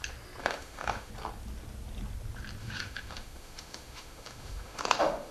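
A small dog chewing and crunching on something, with irregular crisp crunches and a louder burst of crunching near the end.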